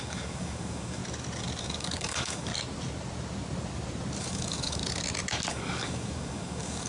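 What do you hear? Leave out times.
Scissors cutting paper.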